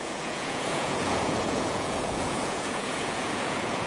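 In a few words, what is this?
ocean waves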